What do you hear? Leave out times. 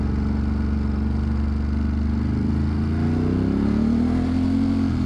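Ducati Monster V-twin engine running at low revs as the motorcycle rolls slowly.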